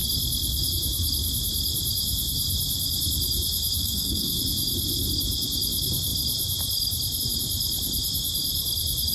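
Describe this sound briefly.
Meadow insect chorus in late summer: several singing insects trilling steadily in high, pulsing layers.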